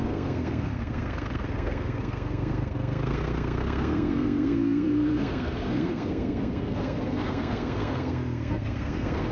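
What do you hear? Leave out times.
450cc four-stroke motocross bike's engine revving up and backing off again and again as it is ridden around a dirt track.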